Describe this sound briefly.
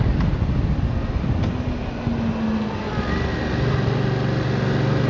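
Wind buffeting the helmet-mounted microphone of a Yamaha Tracer 7 at road speed, with its 689 cc parallel-twin engine running underneath.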